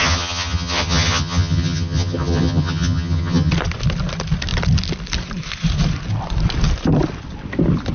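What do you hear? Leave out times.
Dry fallen leaves and brittle twigs crackling and rustling as someone handles them and moves through the leaf litter. It comes as many short irregular crunches.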